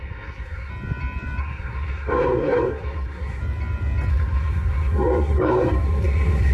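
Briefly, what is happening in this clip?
Amtrak GE Genesis locomotive's air horn sounding a series of blasts as the train approaches.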